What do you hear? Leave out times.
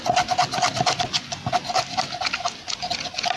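Knife scraping the scales off a snakehead (murrel) fish on a wooden board.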